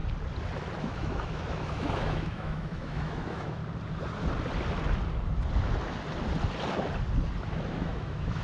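Small waves lapping and washing up on the sand at the shoreline, swelling every two to three seconds, under steady wind buffeting the microphone.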